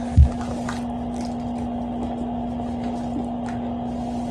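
One low thump on the tabletop about half a second in, then faint scrapes and clicks as a scissor blade slits the packing tape on a cardboard box, over a steady low hum.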